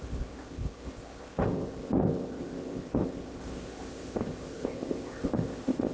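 Aerial firework shells booming at a distance: five separate booms starting about a second in, then a fast, dense run of booms and crackle near the end.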